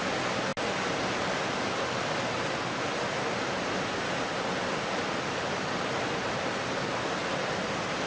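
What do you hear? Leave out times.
Steady rush of water sprays and running machinery on a fish-processing line.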